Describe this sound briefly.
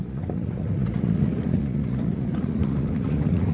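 Car driving slowly up a rough gravel track, heard from inside the cabin.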